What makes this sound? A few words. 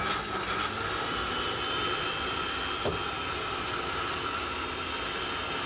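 mixer grinder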